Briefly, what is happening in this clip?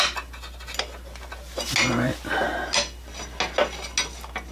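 Irregular light metallic clinks and clicks, about ten in all, as brake pads are worked into the front brake caliper of a Yamaha V-Star 1300.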